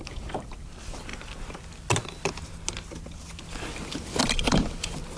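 Hard plastic equipment case being opened: a sharp latch snap about two seconds in, a lighter click just after, then a short cluster of clatter and knocks near the end as the case is handled.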